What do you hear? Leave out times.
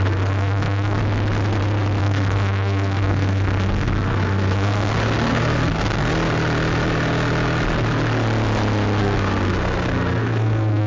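ATV engine running hard at speed with wind rushing over the microphone.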